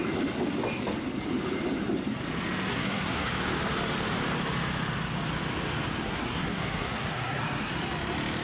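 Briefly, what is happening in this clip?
Passenger coaches of a train rolling past close by, wheels clattering over the rail joints in a steady rumble.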